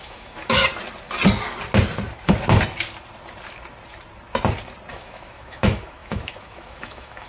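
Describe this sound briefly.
A metal spoon stirring chicken in a non-stick frying pan, with scattered clinks and scrapes against the pan.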